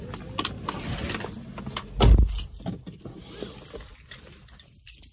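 Keys jangling with small clicks and knocks while someone gets into the driver's seat of a Suzuki car, and one heavy thud about two seconds in, the loudest sound, typical of the car door being shut.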